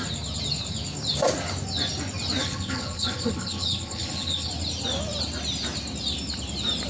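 Birds chirping in quick, repeated falling notes, about three a second, over a steady high whine. One sharp knock about a second in.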